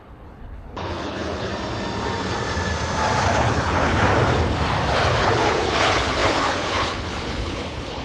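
Boeing 747 freighter's four jet engines passing close overhead on landing approach. The sound comes in suddenly about half a second in, swells to its loudest midway with an engine whine that slides down in pitch as the aircraft goes past, then fades.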